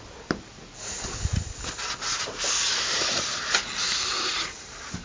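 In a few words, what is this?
paper towel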